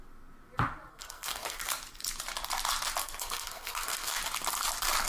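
Foil wrapper of a Bowman Draft baseball card pack being torn open and crinkled: a knock about half a second in, then dense, continuous crackling.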